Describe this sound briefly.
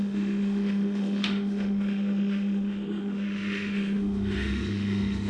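A steady low electrical-sounding hum.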